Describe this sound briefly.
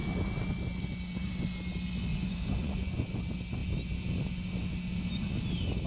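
Steady low drone of a fishing boat's engine over the wash of water below the hull.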